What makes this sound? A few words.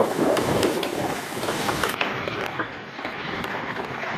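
wind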